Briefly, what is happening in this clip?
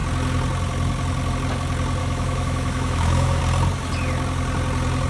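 A large engine idling steadily, a low, even hum.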